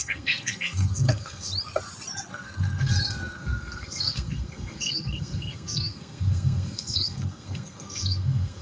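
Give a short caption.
Insects buzzing with a steady high whine, with many short, high bird chirps.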